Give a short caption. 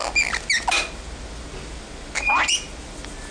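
Blue-headed pionus parrot making short squeaky calls, a rising squeak.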